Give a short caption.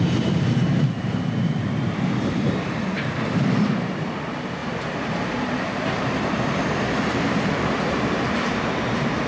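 Siemens Combino low-floor trams running through a covered, sunken tram stop: steady rumble of wheels on rail, with a thin high wheel squeal in the first part as a tram takes the curve.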